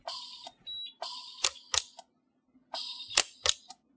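Sunstone Orion pulse arc welder firing on a nickel alloy strip: three short bursts of hiss with a faint tone, each ending in one or two sharp snaps of the weld pulse.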